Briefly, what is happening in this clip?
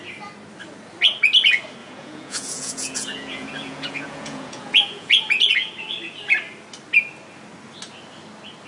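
Red-whiskered bulbul singing.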